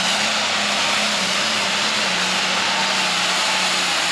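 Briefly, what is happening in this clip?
Super stock pulling tractor's turbocharged engine running at full power under load as it drags a weight-transfer sled: loud and steady, with a steady low drone beneath.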